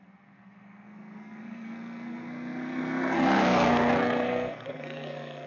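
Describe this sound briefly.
2000 Pontiac Trans Am's LS1 V8.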